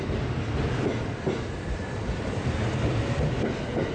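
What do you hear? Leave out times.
JR West limited-express electric train pulling out of the platform.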